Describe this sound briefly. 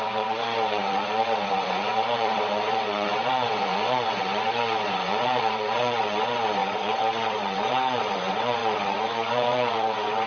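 Sawmill band saw and its drive running steadily under power, its pitch wavering up and down, as a red meranti log is fed along the roller table into the saw.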